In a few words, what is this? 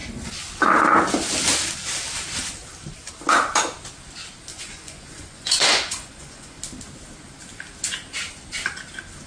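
knocks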